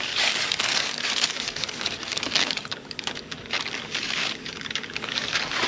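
Dried carrot and beetroot pieces poured into plastic bags: a dense rattling patter like rain, steady for about three seconds, then in several shorter pours.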